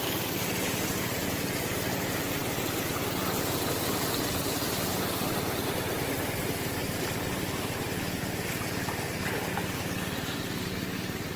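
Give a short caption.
Small gas engine of a 2-inch gold suction dredge running steadily, with water rushing over the dredge's sluice box.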